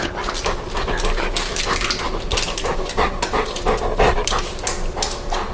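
Large Bernese mountain dog panting rapidly with its tongue out, a quick, steady run of breaths.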